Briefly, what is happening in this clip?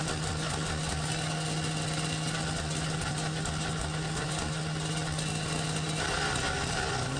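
Snowmobile engines idling together in a steady drone.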